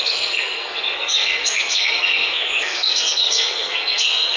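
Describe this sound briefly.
Several birds singing at once, a continuous chorus of short, high chirps and trills that overlap throughout.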